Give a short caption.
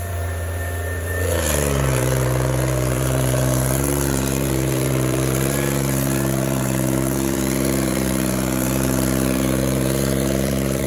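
John Deere tractor's diesel engine labouring at high revs under heavy load as it drags disc harrows through soil.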